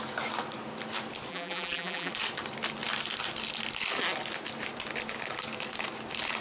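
Plastic wrapping on a pack of trading cards crinkling and tearing as it is pulled open by hand: a long run of dense, irregular crackles, busiest in the middle.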